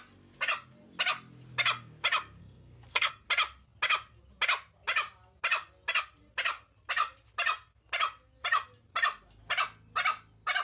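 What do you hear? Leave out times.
Green junglefowl calling.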